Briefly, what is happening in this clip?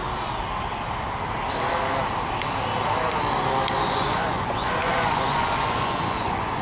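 Syma X8W quadcopter's motors and propellers whining overhead, the pitch rising and falling as it is steered, over a steady rushing background. A few sharp clicks.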